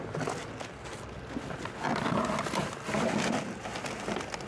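Plastic packaging and bags rustling and crinkling in irregular bursts as piled goods are handled and shifted, loudest from about one and a half to three and a half seconds in.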